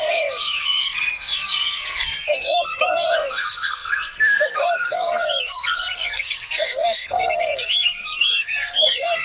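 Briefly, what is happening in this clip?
A dense chorus of songbirds singing at once: many overlapping whistled and chirped phrases, rising and falling in pitch.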